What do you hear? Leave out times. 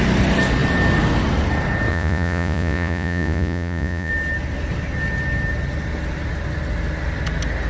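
Steady low rumble of street traffic.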